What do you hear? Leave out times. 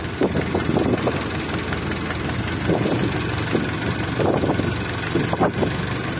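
Wooden fishing boat's engine running steadily while trolling, a constant low hum.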